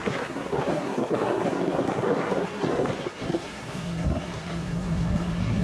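Strong blizzard wind buffeting the microphone in gusts. A steady low hum comes in about four seconds in and stops just before the end.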